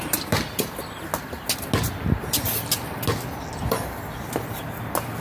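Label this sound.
basketball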